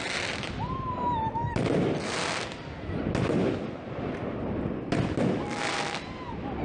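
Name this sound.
firework cake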